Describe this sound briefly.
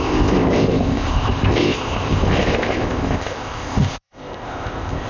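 Wind buffeting the microphone over the rolling noise of a mountain bike on a dirt trail.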